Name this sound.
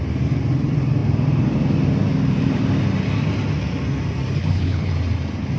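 engine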